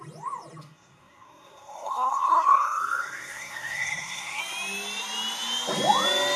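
CNC router spindle spinning up, a whine rising steadily in pitch over about five seconds. Near the end the axis stepper motors whir up and down in pitch as the head moves over the workpiece.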